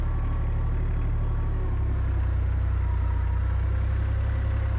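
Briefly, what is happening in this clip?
Kubota compact tractor's diesel engine running under load, its pitch shifting a couple of times as the front loader works the brush.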